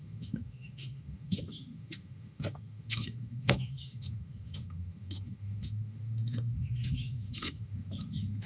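Footsteps of someone walking at about two steps a second, short clicks and scuffs over a steady low rumble.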